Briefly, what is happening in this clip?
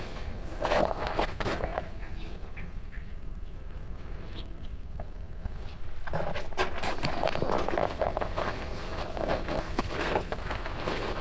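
Birds chirping and calling at a desert bird blind's feeder and water, mixed with scattered clicks and rustles.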